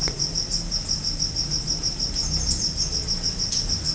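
A cricket chirping in an even, high-pitched trill of about eight pulses a second, over a faint low hum.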